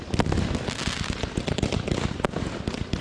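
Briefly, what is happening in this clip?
Professional fireworks display: aerial shells launching and bursting with crackling.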